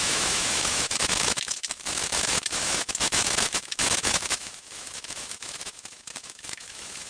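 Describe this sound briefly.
Fine-grit sandpaper on a hand sanding block rubbing over a walnut edge-grain cutting board: the final light sanding after the grain has been raised with water.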